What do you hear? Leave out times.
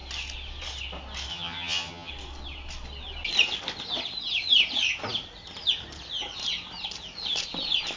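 Chickens calling.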